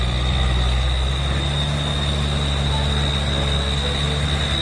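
Light dump truck's engine running steadily while its raised bed tips out a load of soil, with a steady high-pitched whine over the engine note.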